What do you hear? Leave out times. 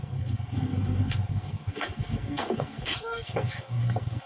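A cleaver and lemongrass stalks knocking and scraping on a wooden chopping board as the stalks are trimmed. Scattered sharp knocks.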